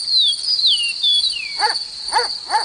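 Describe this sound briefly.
Cricket chirring: a continuous high-pitched trill that never stops. A few short chirps and some lower, separate animal calls sound over it at intervals.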